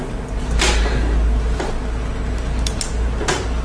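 A few faint, sharp clicks spread through a low steady hum, the first, a little under a second in, the loudest: desk-side clicking at a computer while playing chess online.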